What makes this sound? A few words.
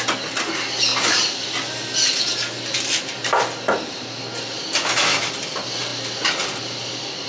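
wooden boards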